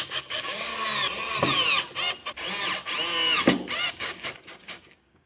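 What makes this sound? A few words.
power drill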